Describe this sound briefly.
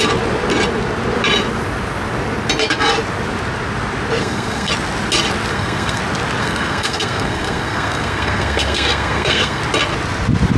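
Oiled parboiled potato pieces sizzling on a hot grill, with a dozen or so short sharp clacks scattered through it as pieces are set down or turned.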